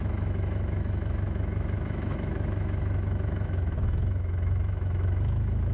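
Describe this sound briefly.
Mahindra Yuvo 475 DI tractor's four-cylinder diesel engine running steadily as the tractor is driven, heard close up from the open seat.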